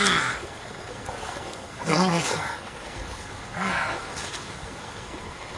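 A man's short gasping cries from the shock of icy water, three times about two seconds apart, over a shallow mountain stream running.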